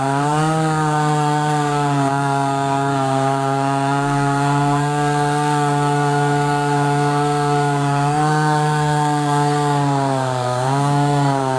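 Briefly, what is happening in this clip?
Newwest 258 small two-stroke chainsaw running at full throttle while cutting into a log, its engine note wavering up and down as the chain bites into the wood.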